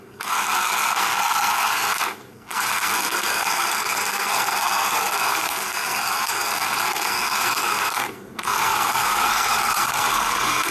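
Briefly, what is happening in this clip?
Hands handling a Revue CX 325 Super 8 camera: scattered small clicks and taps of its plastic parts and a screw cap on the grip.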